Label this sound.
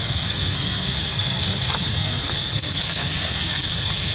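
dry leaves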